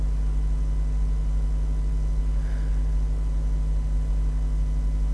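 A steady low hum with faint steady tones above it, unchanging throughout and with nothing else standing out.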